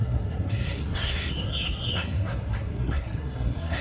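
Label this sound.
animal call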